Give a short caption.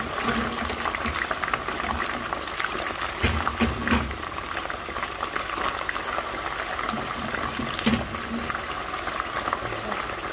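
Wet green chili paste frying in hot coconut oil, a dense sizzling crackle as the water in it cooks off.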